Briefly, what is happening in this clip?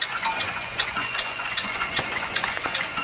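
Plastic ball clock running: an irregular patter of small clicks and light clinks as balls are lifted by its motor-driven arm and roll along the plastic tracks.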